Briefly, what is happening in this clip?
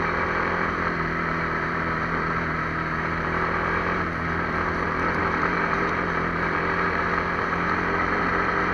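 Kymco MXU 300 ATV engine running steadily under way, with wind and road noise.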